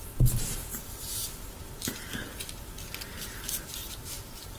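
Hands handling a smartphone and peeling off its plastic protective film: a low thump about half a second in, then faint rustling and small clicks.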